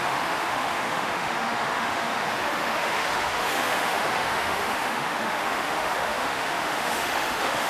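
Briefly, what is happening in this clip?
Steady city traffic noise: a continuous wash of passing cars and other road vehicles.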